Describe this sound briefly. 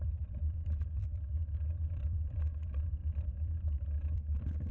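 Mountain bike riding noise on a snowy forest track, picked up by a GoPro: a heavy low rumble of wind and tyres rolling over snow and gravel, with clicks and rattles from the bike over bumps.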